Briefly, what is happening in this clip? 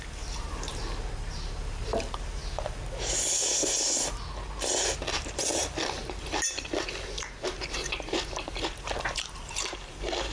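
Close-up eating sounds: a metal spoon or fork clinking and scraping on a ceramic plate, with crunching and chewing of raw vegetables, over a steady low hum.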